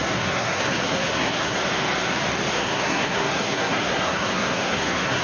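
Steady background din of a busy shopping mall: an even wash of noise that holds at one level throughout.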